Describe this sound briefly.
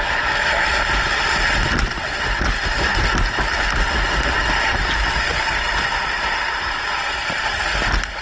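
Wind buffeting the microphone, with rushing road noise from riding.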